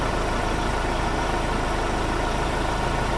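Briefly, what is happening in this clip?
A vehicle engine idling steadily, a constant low hum with no change in speed.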